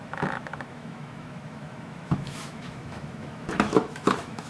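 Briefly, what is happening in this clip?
Kitchen handling sounds.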